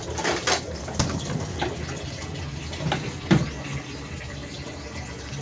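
Water running steadily, with a few sharp knocks and clinks over it, the loudest about three seconds in.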